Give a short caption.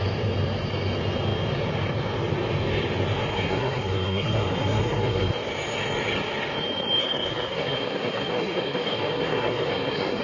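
Long double-stack freight train rumbling along a curving track, with thin high squeals over the rumble.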